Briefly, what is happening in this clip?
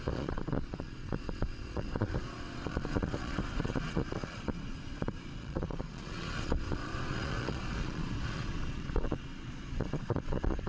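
Honda CR250 two-stroke motocross bike heard from onboard as it is ridden around a dirt track, the engine revving up and falling away again and again as the rider works the throttle and gears. Wind noise sits over it throughout.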